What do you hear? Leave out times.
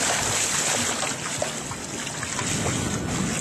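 Wind buffeting the microphone on open water, with water washing against a small boat's hull.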